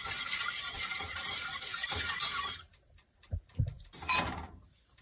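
Wire balloon whisk beating cheese sauce hard in a stainless steel saucepan: a fast, busy scraping and clinking of the wires against the pot for about three seconds. It stops for a few soft knocks as a handful of grated cheese goes in, then light whisk ticks near the end.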